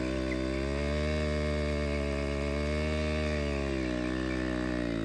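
Motorcycle engines held at high revs under heavy load in a tug-of-war between two roped-together bikes, the revs sagging and climbing again as they strain against each other.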